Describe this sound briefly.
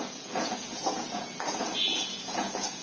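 Steel slotted spatula stirring and scraping onion, green chillies and curry leaves around a kadai of hot oil, with a steady sizzle under irregular scrapes against the pan: the tempering being fried.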